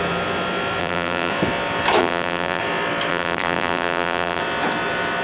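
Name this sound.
hand tools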